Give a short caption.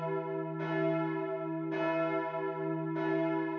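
Large bronze church bell of Bremen Cathedral being swung and rung.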